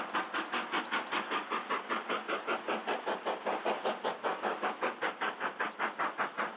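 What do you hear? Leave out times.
Steam locomotive hauling coaches, its exhaust beating in a fast, even rhythm.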